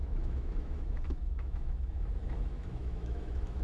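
Inside the cabin of a Land Rover Defender 90 with the 2.2 TD four-cylinder diesel, driving: a steady low engine and road drone. A few faint, brief rattles come through it, which the driver puts down to the toolkit or the camera tripod loose in the back.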